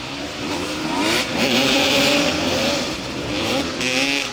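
Several motoball motorcycles revving up and down at close quarters, their engine notes rising and falling over one another. Two bursts of hiss come through, about two seconds in and again near the end.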